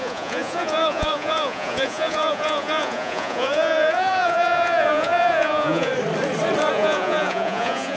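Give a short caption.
Football stadium crowd cheering and chanting in celebration of a home goal, many voices together close around the microphone.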